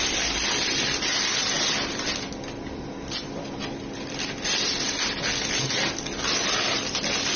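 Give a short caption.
Plastic Maggi noodle packets crinkling and dry instant noodles crunching and rattling as they are broken up and dropped into an aluminium pot of water.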